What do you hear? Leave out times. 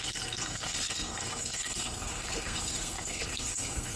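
Cassava crackers frying in hot oil.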